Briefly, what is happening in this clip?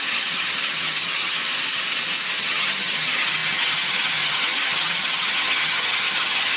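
Doosan 700LM mill-turn lathe milling a screw flight on its C axis with a live tool, under coolant: a steady hiss of coolant spray and cutting, with a thin, high steady whine.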